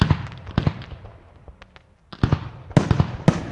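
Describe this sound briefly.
Jorgé aerial fireworks bursting.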